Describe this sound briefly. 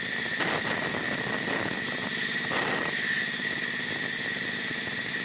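Band saw running with a steady high whine while ripping an acacia board lengthwise.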